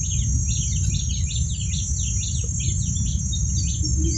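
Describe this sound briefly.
Garden ambience: a steady high insect drone with small birds chirping in quick repeated notes, over a low steady rumble.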